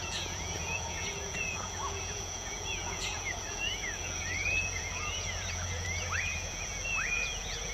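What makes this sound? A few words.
howler monkey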